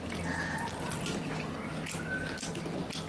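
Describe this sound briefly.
Close-up chewing and wet mouth sounds of a man eating rice with mashed fish by hand.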